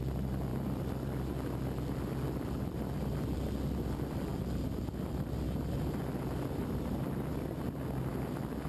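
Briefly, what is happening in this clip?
Tarot 690S hexacopter's motors and propellers running steadily in flight, heard loud and close through the camera carried on the craft, a continuous low hum under rough rushing noise.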